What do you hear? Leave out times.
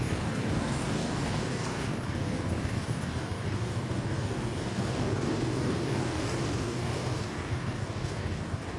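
Steady street traffic noise: a continuous low rumble with hiss.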